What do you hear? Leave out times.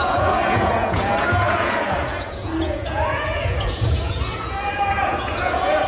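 A basketball being dribbled and bounced on a hardwood gym floor during a game, with players moving on the court and many spectators talking, all echoing in a large gymnasium.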